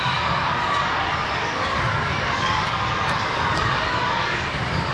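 Echoing din of a large sports hall full of volleyball courts: a steady murmur of many voices with scattered sharp volleyball hits and bounces.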